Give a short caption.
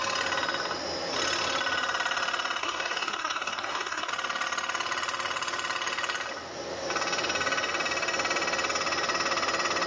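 Milling machine end mill cutting a metal cover: a steady, loud cutting whine with several ringing tones.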